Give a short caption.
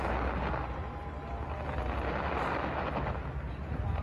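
Tower-launched fireworks display going off continuously, a deep rumble under dense crackling from the bursting shells, swelling and easing in waves.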